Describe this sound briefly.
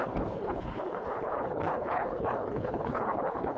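A train passing close by.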